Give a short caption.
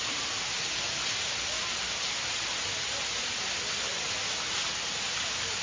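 Steady rushing noise, like running water, unchanging throughout, with faint distant voices now and then.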